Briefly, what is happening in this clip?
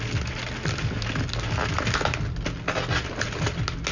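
Cardboard advent calendar being handled and pried open: crinkling and rustling of paper and card, with scattered sharp clicks and snaps.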